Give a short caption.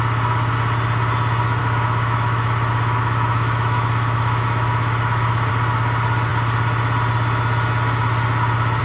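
Samsung front-loading washing machine in its spin cycle, the drum turning at a steady speed with a steady low hum from the motor and drum.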